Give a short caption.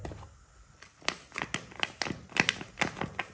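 Paper being handled.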